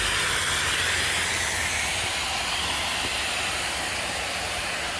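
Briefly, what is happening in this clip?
A steady hiss with a slowly wavering high edge.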